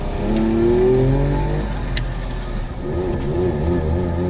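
Saab two-stroke engine heard from inside the car's cabin, revving up under acceleration with a rising pitch. It drops back about two seconds in, then climbs again.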